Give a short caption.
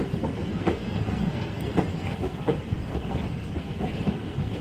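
Passenger train coaches rolling slowly past with a steady rumble and regular clickety-clack over the rail joints.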